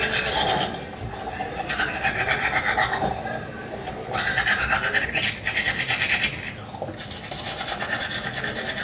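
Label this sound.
toothbrush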